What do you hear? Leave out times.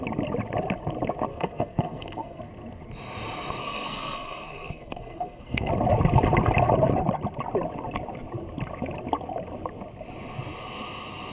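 Scuba diver breathing through a regulator underwater in a slow cycle.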